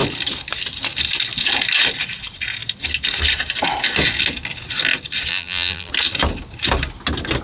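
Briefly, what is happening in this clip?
Dry bamboo strips and slats clicking, rattling and rustling as they are threaded and tied by hand into an overhead bamboo lattice.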